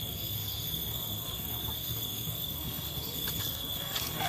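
Insects, likely crickets, chirping steadily in a high, thin tone over a low steady outdoor rumble, with a few faint clicks near the end.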